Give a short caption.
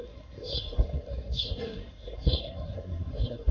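Birdsong: a dove cooing in a low, wavering tone.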